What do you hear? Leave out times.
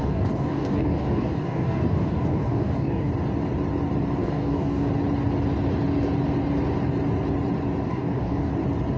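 A car driving steadily on a highway, heard from inside the cabin: a constant rumble of engine and tyre noise with a steady hum.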